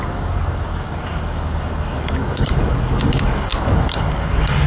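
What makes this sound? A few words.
clicks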